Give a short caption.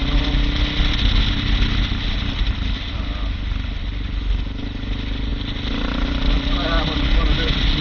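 Suzuki DR650 single-cylinder four-stroke engine running while riding, its pitch rising and falling as the revs change, with wind rushing over the camera microphone.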